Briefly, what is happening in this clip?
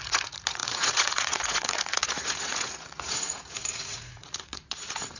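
Thin plastic LEGO parts bags crinkling and rustling as hands handle and pull them open.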